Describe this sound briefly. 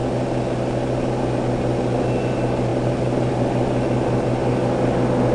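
Steady low hum with hiss and no distinct events: the background noise of an old film soundtrack.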